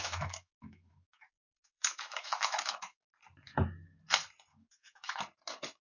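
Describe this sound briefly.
Trading cards and a pack wrapper being handled: several short bursts of rustling and scraping.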